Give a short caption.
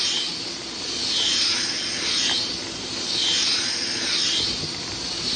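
Dryer vent cleaning equipment running.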